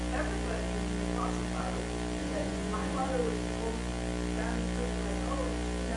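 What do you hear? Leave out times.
Steady electrical mains hum on the recording.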